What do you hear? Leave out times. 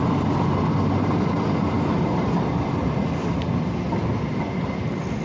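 Siemens Duewag U2A light rail car rolling past, its rumble fading steadily as it moves away.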